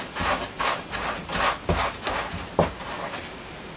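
Hands pressing pie crust dough into a small pie tin on a floured pastry cloth: soft, irregular rubbing and scuffing, with a few light clicks.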